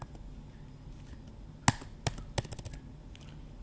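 Computer keyboard keys being pressed: a few sharp separate key clicks, the loudest about two seconds in, followed by a quick cluster of presses.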